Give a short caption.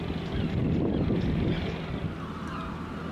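Birds calling over a steady low engine hum.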